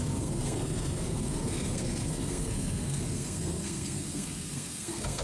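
Cab ride on a 1925 steam shunting locomotive: steady rumble of the locomotive and its wheels running over the track, with some clickety-clack. It dies down a little toward the end.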